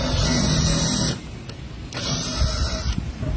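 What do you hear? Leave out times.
Power drill driving screws into cedar fence boards.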